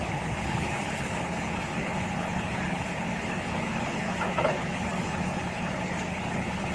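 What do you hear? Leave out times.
Heavy machinery engines running steadily with an even low hum, from a hydraulic excavator at work and the dump truck it is loading, with a few faint knocks.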